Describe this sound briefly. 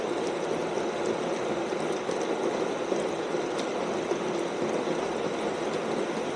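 Steady rain falling on a corrugated tin roof, an even dense patter of many drops.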